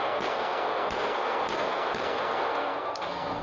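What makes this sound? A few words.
handgun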